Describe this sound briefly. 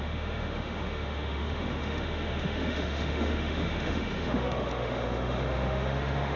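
Off-road vehicles driving along a dirt trail, engines running with a steady drone.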